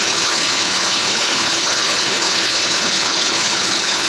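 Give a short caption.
Three small air compressors running together steadily: a 12-volt car tyre inflator, a nebulizer compressor and a vacuum sealer's mini pump, each blowing up a party balloon.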